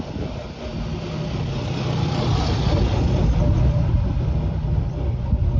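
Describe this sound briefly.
Jet engines of an Airbus A320-family airliner running as it rolls along the runway after landing.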